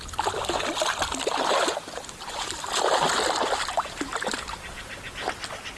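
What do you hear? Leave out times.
A hooked trout splashing and thrashing at the lake surface as it is played in on a fly rod. The splashing comes in irregular bursts.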